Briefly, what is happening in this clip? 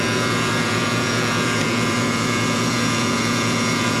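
1994 Goodman 5-ton heat pump's outdoor unit running: a steady compressor hum with the condenser fan's noise over it. The compressor, which had been condemned as shorted, is running normally.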